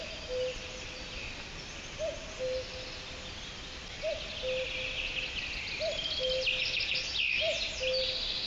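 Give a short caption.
Forest birdsong: one bird repeats a low two-note call.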